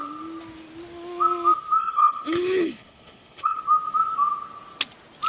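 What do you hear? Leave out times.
Whistling.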